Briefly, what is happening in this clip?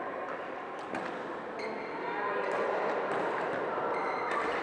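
Badminton hall ambience: a steady babble of voices across the hall.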